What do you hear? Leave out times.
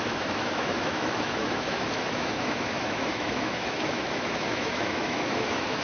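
Heavy, steady rain pouring down onto waterlogged ground and fields: the first rain bands of an approaching typhoon.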